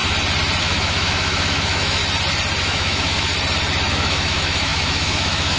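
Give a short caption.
Band sawmill running steadily: the stationary engine that drives it drones without a break, with the noise of the band blade cutting lengthwise through sengon wood on top.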